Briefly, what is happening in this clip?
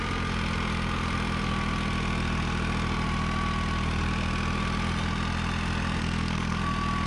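New Holland 3630 Plus tractor's three-cylinder diesel engine running steadily under load while driving an 8-foot rotavator through the soil, with a steady whine over the engine note.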